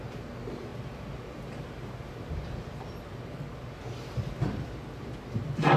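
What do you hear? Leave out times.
A metal folding chair scraping on a stage floor as it is pulled out and sat on.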